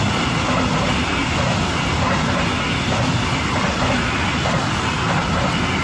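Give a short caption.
Freight train of intermodal container wagons passing close by at speed: a loud rumble with the clatter of wheels over the rails.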